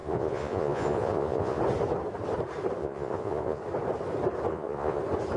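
Express train's coaches running over a steel truss rail bridge: a steady rumble of wheels on the bridge, with wind buffeting the microphone held out of the moving train.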